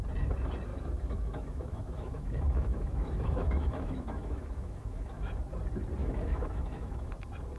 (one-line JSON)
{"title": "Vyžuonos, Lithuania, old barbed wire", "date": "2019-11-16 12:30:00", "description": "coiled rusty barbed wire on earth, probably even from soviet times...contact microphones", "latitude": "55.57", "longitude": "25.52", "altitude": "97", "timezone": "Europe/Vilnius"}